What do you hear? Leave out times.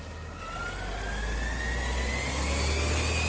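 Mack LEU garbage truck's engine idling steadily.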